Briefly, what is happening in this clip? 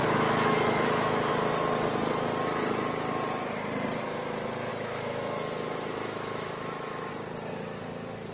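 John Deere D105 lawn tractor's single-cylinder engine running steadily after sitting all winter.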